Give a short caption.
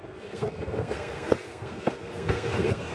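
Railway carriage running along the track, heard from inside the coach: a steady rumble with a constant hum, and the wheels clicking over the rail joints.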